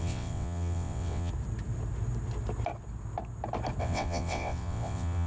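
A cluster of light metallic clicks and clinks about halfway through, from a car battery cable terminal and hand tools being handled, over a steady low hum.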